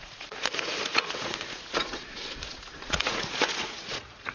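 Irregular metallic clicks and knocks of an off-road jack being worked to lift a truck.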